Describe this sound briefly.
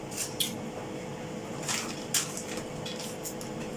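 Soft, scattered crinkles of a plastic bag of grated cheese and light pats of a hand spreading the cheese over a pizza base, over a steady low hum.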